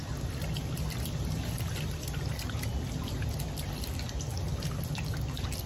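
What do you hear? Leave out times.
Water pouring steadily from a plastic jug into a glass bowl, splashing and trickling, while a small solar fountain's jet sprays into the bowl.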